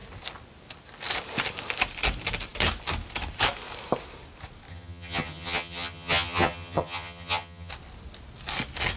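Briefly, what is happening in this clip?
Chef's knife cutting raw white corn kernels off the cob, a rapid run of small crisp clicks and scrapes that comes in several bursts, one downward pass after another.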